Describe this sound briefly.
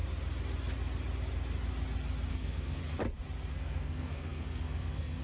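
Car driving on the road: a steady low engine and road rumble.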